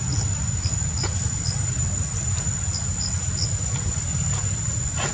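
Insects singing in a steady high-pitched drone, with short high chirps repeating irregularly over a low background rumble.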